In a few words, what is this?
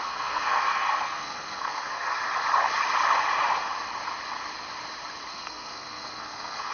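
sea waves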